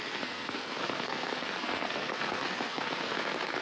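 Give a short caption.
Heavy rain falling steadily, a dense patter of countless drops striking the surfaces around.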